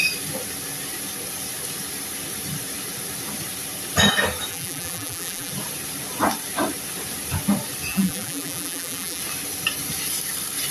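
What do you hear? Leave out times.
Sliced sausage and ground meat sizzling in a pot while a wooden spatula stirs them, with a steady hiss and scattered scraping knocks of the spatula against the pan.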